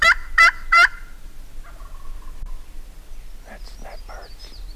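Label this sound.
turkey call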